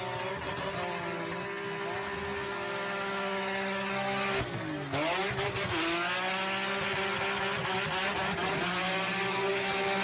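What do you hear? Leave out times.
Car engine held at high revs while the rear tyres spin and squeal in a drift.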